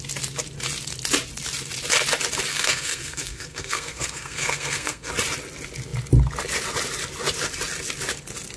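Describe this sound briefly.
Plastic bubble wrap crinkling and tearing as it is cut and pulled open with a folding knife, a dense run of crackles and small clicks.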